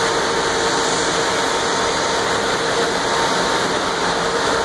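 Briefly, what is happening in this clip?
Steady, loud industrial plant noise: a broad rushing sound with a constant hum running under it, unchanging throughout.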